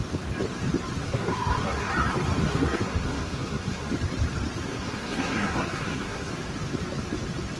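Car driving on a city road: a continuous, uneven low rumble of engine and tyre noise.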